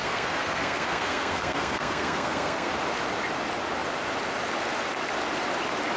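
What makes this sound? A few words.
river flood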